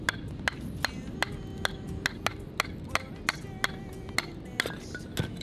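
Wooden knocks from a knife being batoned down through a thin upright board on a chopping log to split kindling: a long, even run of sharp strikes, about two or three a second.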